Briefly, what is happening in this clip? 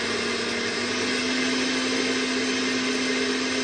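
Countertop blender with a glass jug running, blending a milk-and-banana smoothie.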